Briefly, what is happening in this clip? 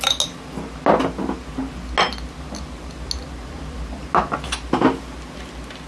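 A metal spoon clinking against a ceramic bowl as rolled oats are spooned in, and glass jars knocking as they are set down on a wooden worktop.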